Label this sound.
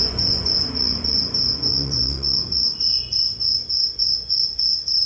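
cricket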